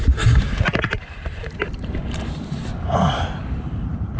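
A bass being released by hand over the side of a metal boat: a few sharp knocks and clicks in the first second or so as the angler leans over the gunwale, then faint swishing water as the fish is held in the river. A louder splash starts right at the end as the fish is let go.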